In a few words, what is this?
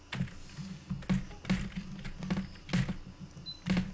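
computer keyboard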